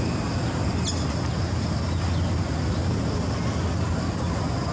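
Steady outdoor background rumble, the low, even noise of distant traffic and wind. About a second in comes a single brief high chirp.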